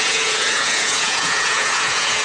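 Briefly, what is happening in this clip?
A Foxy Bae hot-air blowout brush running as it is drawn through hair: a steady rush of blown air with a steady motor hum underneath.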